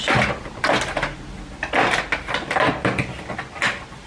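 A cardboard advent calendar door being picked and torn open along its perforation: a series of short tearing and scraping noises, the loudest about two seconds in.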